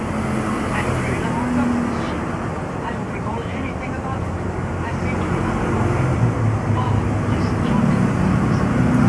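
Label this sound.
background noise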